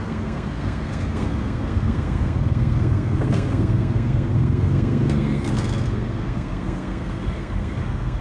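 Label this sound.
vehicle engine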